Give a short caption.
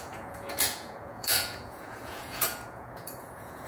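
Irregular metallic clicks and light creaks from a threaded-rod headset press on a bicycle head tube as its nut, washers and wrench are worked.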